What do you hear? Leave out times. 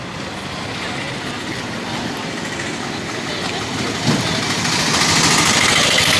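Road traffic: motorcycles, an auto-rickshaw and a car pass close by one after another over a steady background of engine and tyre noise.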